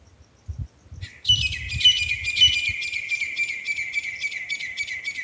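Grey francolin calling: a rapid series of sharp notes, about four a second, starting about a second in and sliding slightly down in pitch.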